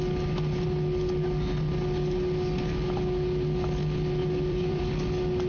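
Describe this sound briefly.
Cabin noise of an Airbus A319 taxiing, heard from a window seat over the wing: the jet engines and cabin air make a steady drone with an even hum at several fixed pitches, unchanged throughout.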